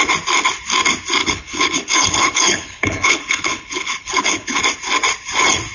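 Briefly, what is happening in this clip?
A strike-off bar scraped back and forth across the top of a moulding box, levelling off the rammed moulding sand.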